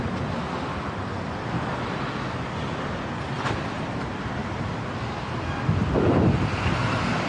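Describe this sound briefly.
Road traffic on a busy highway, with wind buffeting the microphone.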